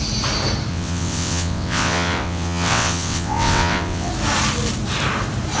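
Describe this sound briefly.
Handfuls of loose, dry grey sandy dirt being scooped, crumbled and poured, the grains sifting down in an irregular run of gritty, hissing swishes and crunches, over a steady low hum.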